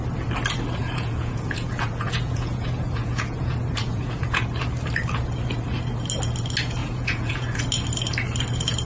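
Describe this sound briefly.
Close-up eating sounds.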